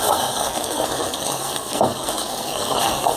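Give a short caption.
Sheep bone curry bubbling in a metal pot on a gas stove, stirred with a wooden spoon.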